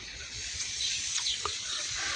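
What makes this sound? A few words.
birds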